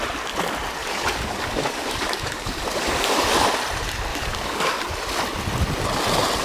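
Sea waves washing and breaking against the rocks below, with wind buffeting the microphone.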